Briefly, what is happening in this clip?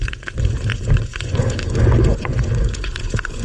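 Sea water sloshing and gurgling around an action camera dipped at and below the surface, heard muffled through the camera's case as a steady low rumble with scattered small clicks and ticks.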